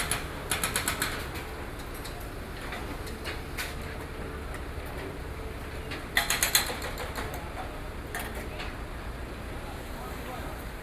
No., Liáoníng St, Taipei, Taiwan - construction
Taipei City, Taiwan, November 2012